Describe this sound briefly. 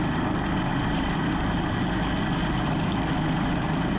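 Cub Cadet XT1 Enduro riding mower's Briggs & Stratton engine running with the PTO engaged and the 42-inch deck's blades spinning, loud and close.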